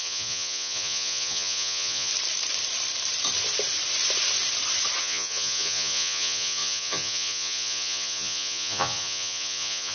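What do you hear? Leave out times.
Chopped onions, bell peppers and tomatoes sizzling in oil in a nonstick pot: a steady high hiss, with a spatula now and then scraping and tapping against the pot.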